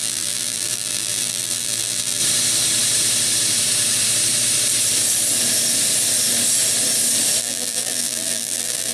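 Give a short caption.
Belt grinder running, with the steel of an old file pressed against the moving abrasive belt: a steady grinding hiss over the motor's hum.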